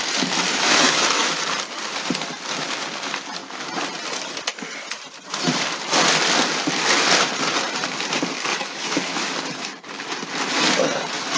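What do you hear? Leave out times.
Packaging being handled while a parcel is unboxed: a steady crinkling and rustling of plastic and paper, with scattered crackles.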